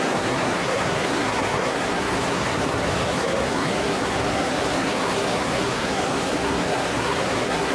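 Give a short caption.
Rocky mountain stream rushing over boulders: a steady, unbroken wash of water noise.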